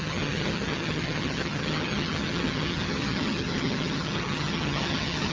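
Lahar, a volcanic mudflow, rushing down the river channel: a steady, unbroken roar of churning muddy water.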